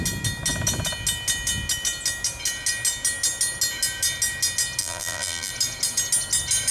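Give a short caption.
A steam locomotive's chime whistle, on ALCo-built 2-8-2 Mikado #40, sounds long, long, short, long: the signal sounded for a grade crossing.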